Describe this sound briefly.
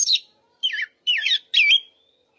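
Oriental magpie-robin (Copsychus saularis) singing: a long, loud run of clear whistled notes and phrases, many sliding up or down in pitch, some in quick groups of three or four, with short gaps between.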